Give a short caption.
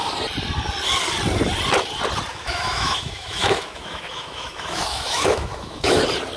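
Feiyue FY01 Fighter 1/12 brushed electric RC short-course truck driving over concrete skate-park ramps: the motor whine rises and falls with the throttle over the rumble of its tyres on the concrete.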